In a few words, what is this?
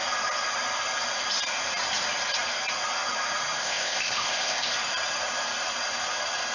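water tap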